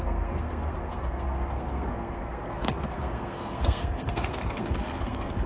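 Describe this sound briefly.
Soft rustling and scattered small clicks of a British shorthair kitten moving against and mouthing sheer fabric.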